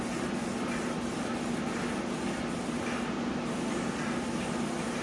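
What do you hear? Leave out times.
TriTech airless paint sprayer running with a steady motor hum, the spray gun hissing as it atomises coating, the hiss cutting out briefly again and again as the trigger is released and pulled.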